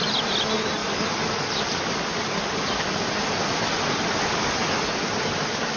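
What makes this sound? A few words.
waterfall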